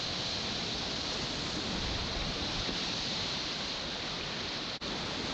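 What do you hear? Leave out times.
Whitewater rapids rushing steadily around a kayak, heard close up as a dense hiss of churning water.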